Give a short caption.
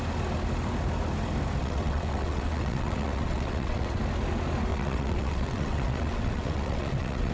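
Diamond DA40's piston engine and propeller running steadily at low taxiing power, heard from inside the cockpit as a constant low drone.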